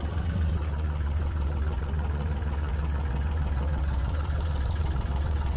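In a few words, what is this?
forklift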